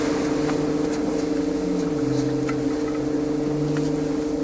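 Automatic car wash machinery humming steadily, heard through the closed windows of a car, with faint scattered ticks. A lower tone wavers in pitch through the middle.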